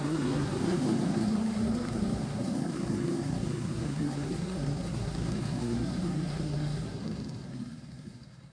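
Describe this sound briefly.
Rover petrol rotary lawnmower engine running steadily while mowing.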